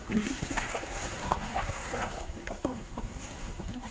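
Water lapping and splashing against the side of a small wooden boat, with scattered light knocks and rustles.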